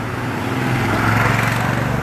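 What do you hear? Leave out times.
A motor vehicle passing along the street.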